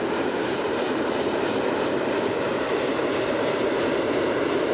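Hot-air balloon's propane burner firing in a long, steady blast, heating the envelope for lift-off.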